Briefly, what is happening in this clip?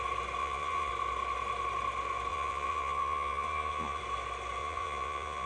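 Seong Kwang SKR-1000 radial arm drill running with its spindle turning and feeding on power feed, a steady mechanical whine from the drill head's gearing.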